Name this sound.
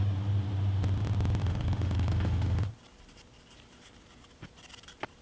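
hum, paintbrush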